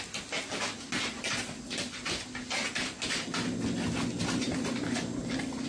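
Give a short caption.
Small shaggy dog panting and sniffing.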